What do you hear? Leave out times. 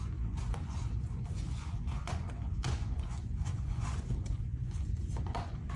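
Gloved hands handling and pulling at a fabric-covered homemade armor plate: rustling broken by irregular sharp clicks and snaps.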